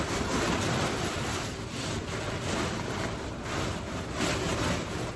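Fabric of a large wedding dress rustling as it is handled, a steady swish with a few louder rustles.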